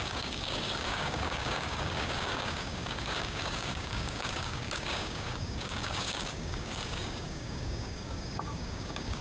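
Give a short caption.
Dry firewood and kindling sticks being handled and stacked by hand.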